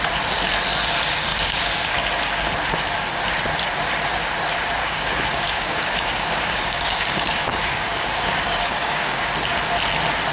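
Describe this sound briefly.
Road bike rolling on tarmac in a group ride, heard from a bike-mounted camera: steady tyre and drivetrain noise with a freewheel ticking, and a few sharper mechanical clicks.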